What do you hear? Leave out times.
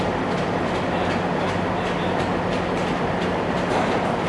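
Tracked AAV-7A1 amphibious assault vehicles driving across a steel ship's deck: steady diesel engine noise with continuous clanking of the tracks.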